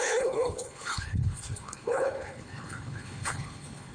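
Young pit bull terrier whining in several short, wavering whimpers, with a dull thump about one and a half seconds in.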